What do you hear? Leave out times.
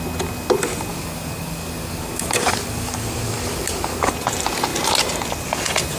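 Clicks and light rattles of a tape measure being handled and moved against the parts inside an open power amplifier.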